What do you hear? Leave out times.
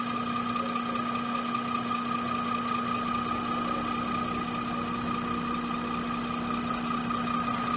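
Diesel fuel-injection pump test bench running an inline injection pump, a steady mechanical hum.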